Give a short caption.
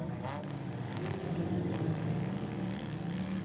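Several midsize demolition derby car engines running and revving loudly as the cars push against each other, with a few short sharper noises over them.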